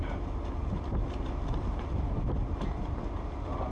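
Steady low rumble of a ship under way, with wind buffeting the microphone on the open deck and a couple of short thumps about one and two and a half seconds in.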